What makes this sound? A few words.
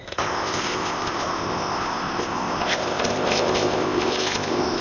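ambient noise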